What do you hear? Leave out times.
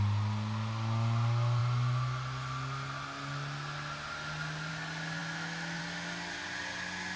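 Toyota Corolla E90's four-cylinder engine pulling under load on a rolling-road dyno, its exhaust note climbing slowly in pitch as the revs build.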